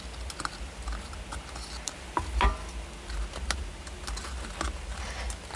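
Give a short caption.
Scattered small clicks, taps and leather rustling as a leather liner and strap are handled and fitted into a polished steel helmet shell.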